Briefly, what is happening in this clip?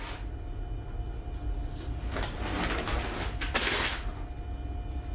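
Strips of tape being peeled up from a CNC spoilboard: a few rasping rips.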